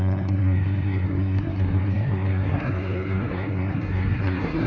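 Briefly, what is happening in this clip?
Steady low engine hum, like a motor vehicle running at idle, with a hiss of noise over it.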